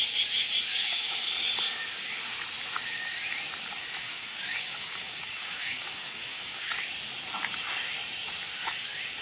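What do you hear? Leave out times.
Summer cicada chorus: a loud, steady high-pitched hiss.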